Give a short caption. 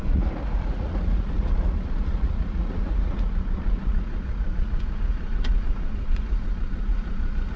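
Vehicle driving on a dirt track, heard from inside the cab: a steady low engine and tyre rumble.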